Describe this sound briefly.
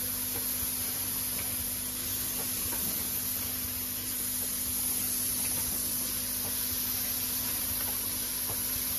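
Automatic flat-bottle filling, plugging and capping machine running.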